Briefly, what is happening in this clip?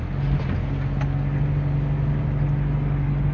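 Car engine and road noise heard from inside the cabin while driving. The engine hum holds steady.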